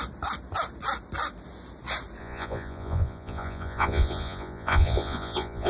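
A stainless mesh sieve of corn starch being tapped over a glass bowl: short taps about three a second for the first second and a half, and one more about two seconds in. Then a wire whisk stirs the thick flour-and-yolk batter in the glass bowl, with soft irregular scrapes and clicks.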